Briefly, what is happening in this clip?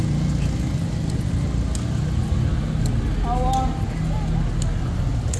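Walking on stone paving: irregular sharp taps of footsteps and forearm crutch tips over a steady low rumble of street traffic.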